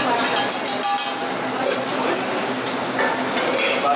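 Steady sizzle of food frying, with a metal spoon scraping and clinking against a stainless steel frying pan as sauce is spooned from it. A few sharp clinks stand out in the first second and again later.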